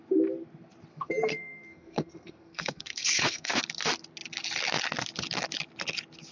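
A trading card pack's wrapper being torn open and crinkled by hand, in a series of crackly bursts that start about three seconds in.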